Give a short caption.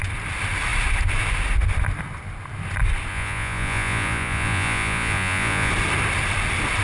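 Wind rushing over a helmet-mounted camera's microphone and tyres rolling on a dry dirt and gravel trail as a downhill mountain bike descends at speed. Frequent sharp clatters and thumps come from the bike hitting bumps.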